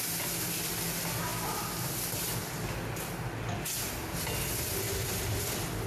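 Spiced vegetable filling frying gently in a stainless steel pan, stirred with a wooden spatula: a steady low sizzle with soft scraping of the spatula against the pan and a couple of light taps about four seconds in.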